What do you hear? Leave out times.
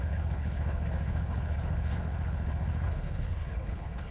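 Riding lawn mower engine idling steadily.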